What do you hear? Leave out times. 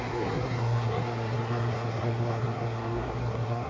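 Steady low drone of a big pleasure boat's engine as it passes slowly, under an even rushing noise.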